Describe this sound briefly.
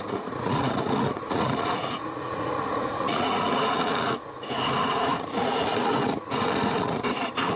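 Hand-held turning tool cutting and scraping wood from a mug spinning on a lathe: a rough, dense scraping noise broken by several brief pauses.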